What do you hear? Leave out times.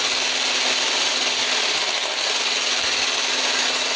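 Handheld electric whisk running steadily in a glass bowl, beating egg and coconut oil into homemade mayonnaise as it emulsifies.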